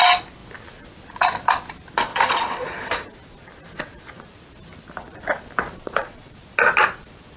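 Playing cards and a small cardboard box being handled on a hard tile floor: scattered taps, clicks and rustles of card and cardboard, with a louder noisy burst in the first moment.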